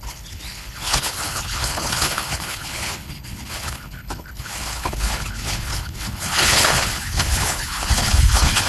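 Lesser coucal nestlings in a dry-grass nest making a raspy hissing noise, with rustling of the grass. It gets louder about a second in and again about six seconds in, as the chicks gape and beg at the arriving parent.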